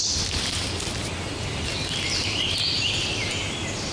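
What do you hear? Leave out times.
Forest ambience: several birds chirping and whistling over a soft, steady hiss.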